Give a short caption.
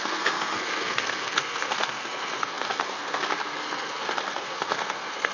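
O gauge three-rail model train cars rolling past on the track.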